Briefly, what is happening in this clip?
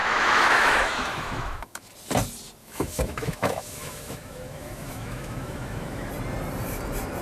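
Single-motor Kia electric vehicle accelerating hard from a stop.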